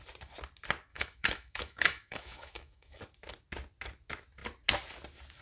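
A tarot deck being shuffled by hand: a run of soft, irregular card clicks and rustles, with a louder flurry about four and a half seconds in.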